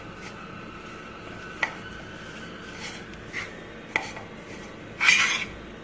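Metal spoon mixing noodles on a plate: a few light clinks against the plate, then a louder scrape about five seconds in.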